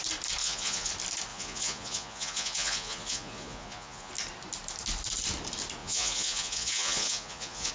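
A trading-card pack wrapper crinkling and tearing as it is ripped open and the card stack is slid out, a run of irregular crackles with the loudest toward the end.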